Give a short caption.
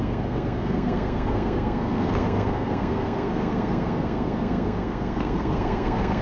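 Steady rumbling outdoor noise, heaviest in the low end, with a handful of brief knocks.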